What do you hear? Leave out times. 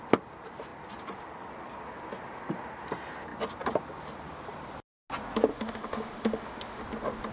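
A flying insect buzzing close to the microphone, a steady wavering drone.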